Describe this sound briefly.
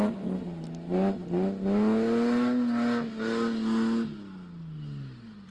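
Toyota Land Cruiser 80-series engine breathing through new aftermarket exhaust headers, revved in a series of quick blips.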